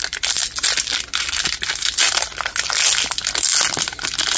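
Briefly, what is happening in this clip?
Foil wrapper of a chocolate bar crinkling and tearing as it is peeled open by hand, in short irregular crackles.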